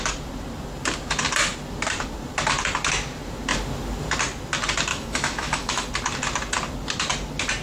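Computer keyboard being typed on: irregular keystroke clicks in short runs, with one sharper key strike a little under one and a half seconds in.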